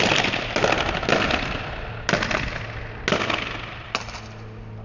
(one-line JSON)
{"title": "water tank, near Parque Cultural de Valparaíso, Chile - Memoria Transiente, performance", "date": "2015-12-02 19:15:00", "description": "abandoned water tank, Panteon, near Parque Cultural de Valparaíso. Memoria Transiente, performance by Colectivo Juan Jaula\n(Sony PCM D50)", "latitude": "-33.05", "longitude": "-71.63", "altitude": "51", "timezone": "America/Santiago"}